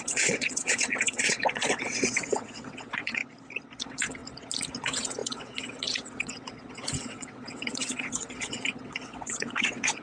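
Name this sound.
eating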